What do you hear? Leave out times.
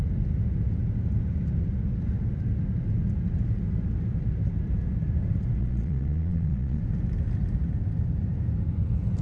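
Cabin noise of a Boeing 787 taxiing: a steady, loud low rumble from the engines and the rolling airframe.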